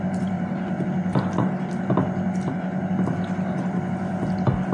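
Eating sounds from a person eating by hand: wet chewing and mouth noises with a few short sharp clicks, over a steady low hum.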